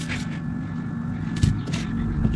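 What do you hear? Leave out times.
Plastic food tubs and packets being picked up and set down on a kitchen counter: scattered light knocks and clicks.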